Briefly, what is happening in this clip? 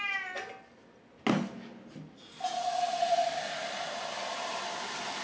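Domestic cats meowing again and again, about six drawn-out meows, with a few sharp thuds.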